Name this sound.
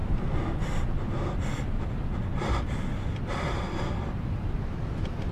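human breathing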